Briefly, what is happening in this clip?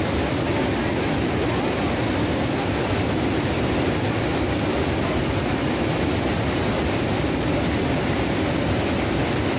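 Floodwater pouring over a reservoir spillway and churning below it: a steady, unbroken rush of falling water.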